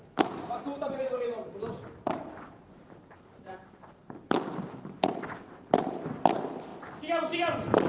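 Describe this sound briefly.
Padel rally.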